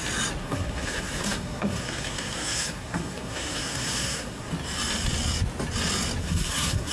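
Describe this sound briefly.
Sandpaper rubbed back and forth along a crepe myrtle bow limb in a steady run of scratchy strokes with brief pauses between them: wood being sanded off the belly of the stiffer limb to even the tiller.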